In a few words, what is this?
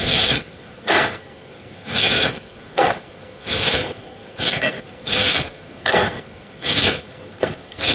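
vegetable peeler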